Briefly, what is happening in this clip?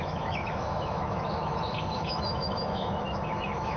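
Songbirds chirping in short, scattered calls over a steady low rumble.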